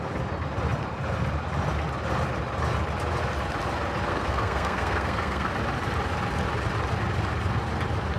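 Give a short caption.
Classic Crosville double-decker bus's engine running as the bus drives slowly past at close range.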